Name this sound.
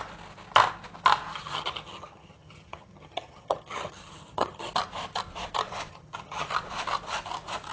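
scissors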